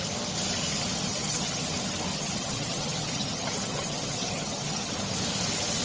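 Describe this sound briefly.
Battered chicken deep-frying in a pan of hot oil, a steady sizzle.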